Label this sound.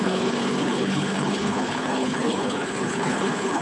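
background ambience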